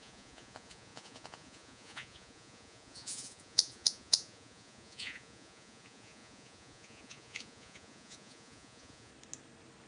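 Small plastic jar of orange fruit-slice sprinkles handled and tipped out over slime: scattered light clicks, then three sharp plastic clicks in quick succession about halfway through, followed by a brief rustle.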